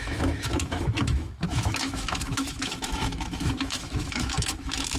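Irregular clicks, crackles and rustling as hands handle an old boat exhaust blower and its brittle ribbed vinyl hose.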